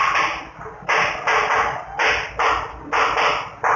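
Chalk writing on a blackboard: short scratchy strokes and taps, several in quick succession, coming in clusters about once a second.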